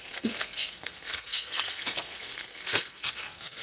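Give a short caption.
Crumpled aluminium foil crinkling as hands handle and squeeze it: a continuous dense crackle of many small crisp snaps.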